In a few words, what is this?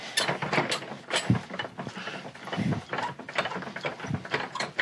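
tool handling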